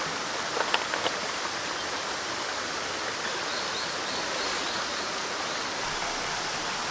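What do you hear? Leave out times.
Steady rushing of a nearby stream.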